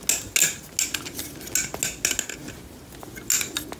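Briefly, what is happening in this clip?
Balisong (butterfly knife) being flipped: its metal handles clack and click against each other and the blade in quick, irregular runs.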